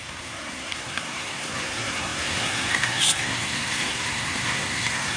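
Steady outdoor rushing noise that grows a little louder over the first couple of seconds, with a single faint click about three seconds in.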